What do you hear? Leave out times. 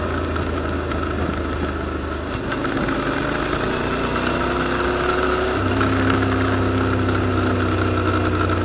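Motorcycle engine running under way, its pitch rising and falling several times as the revs change, over a steady rush of wind and road noise.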